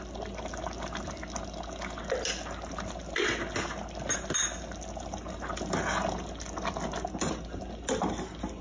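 Metal ladle stirring a thick stew in a stainless steel pot, with liquid sloshing and the utensils clinking sharply against the pot several times at irregular intervals.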